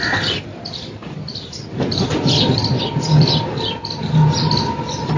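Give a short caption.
Small birds chirping in quick, repeated short calls, with faint rustling of cloth and shuffling footsteps underneath.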